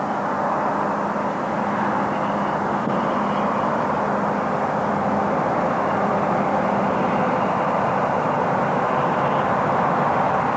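Distant BNSF freight train approaching, a steady rumble and rush from its diesel locomotives that slowly grows louder. A single sharp click about three seconds in.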